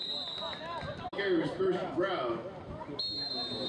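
Referee's whistle giving two steady, high-pitched blasts, the first ending under a second in and the second starting near the end, blowing the play dead after a tackle. Players' and spectators' voices are heard between the blasts.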